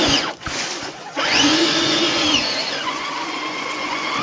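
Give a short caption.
Electric motor and gear drive of a radio-controlled scale crawler whining in three throttle bursts, each rising in pitch, holding and dropping away, as the truck climbs under load.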